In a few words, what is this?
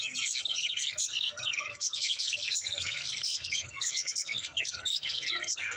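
budgerigar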